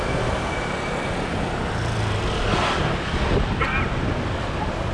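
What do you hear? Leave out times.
Street ambience with a steady low rumble and hiss, like traffic noise.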